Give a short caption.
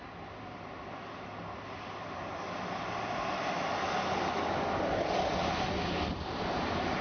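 Distant twin-turboprop drone of a Piper PA-31T Cheyenne II (Pratt & Whitney PT6A engines) on approach, heard as a broad rushing sound mixed with wind.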